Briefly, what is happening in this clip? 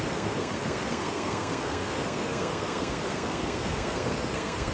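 Steady rushing of a rain-swollen creek running high with runoff.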